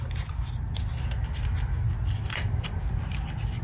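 Fingers handling a small paperboard cosmetics box, closing its end flap: soft scraping and light ticks of the cardboard, with one sharp click about two and a half seconds in.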